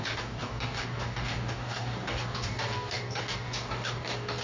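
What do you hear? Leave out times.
Runs of quick ratcheting clicks from a hand ratchet being worked, over a steady low hum.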